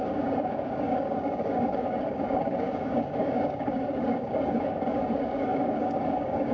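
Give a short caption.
Tractor-drawn 8-ton dual-spinner lime spreader running, its apron chain feeding damp lime onto the spinning discs that fling it out, a loud, steady mechanical whir and rattle.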